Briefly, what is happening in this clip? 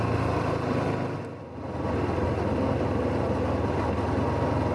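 Kawasaki Z motorcycle engine running steadily as the bike is ridden, with its note climbing slowly, over a steady rush of wind and road noise.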